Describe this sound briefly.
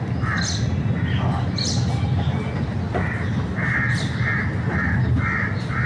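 Crows cawing in runs of short, evenly spaced calls, faint, with a few brief high-pitched clicks between the runs.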